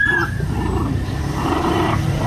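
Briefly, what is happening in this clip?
Puppies yelping and whining in rough play.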